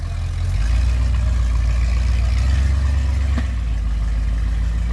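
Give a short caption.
Big-block V8 of a mud-covered off-road buggy running at low revs under load as it crawls over deep mud ruts, a steady rumble.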